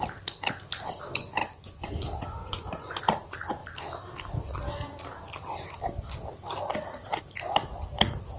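Irregular soft clicks and crackles close to the microphone, several a second, over a low rumble.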